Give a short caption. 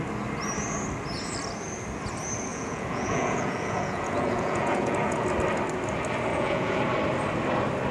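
Jet airliner descending to land, passing overhead. Its engines make a broad rumble that grows steadily louder as it comes nearer.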